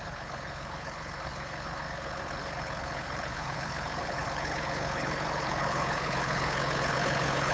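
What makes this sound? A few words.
tractor engine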